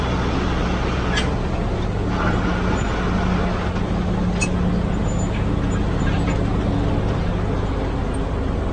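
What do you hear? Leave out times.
Bus diesel engine running, heard from inside the front cabin.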